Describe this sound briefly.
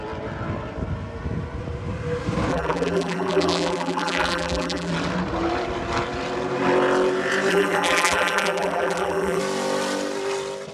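Late model stock car's engine running at speed on the track.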